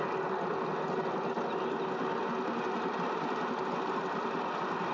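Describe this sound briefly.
Small-gauge film projector running: a steady, even mechanical clatter from the film transport.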